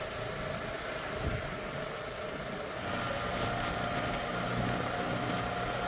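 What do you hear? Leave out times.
Auto-rickshaw engine running with road and wind noise while riding along.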